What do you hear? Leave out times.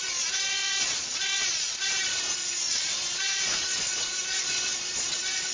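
Bulle 6-inch bench polisher running steadily, its buffing wheel whirring and hissing against a steel machete blade pressed to it for polishing.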